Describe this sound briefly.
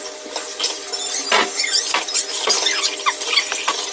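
Tap water running into a stainless steel basin while raw chicken pieces are rubbed and rinsed by hand.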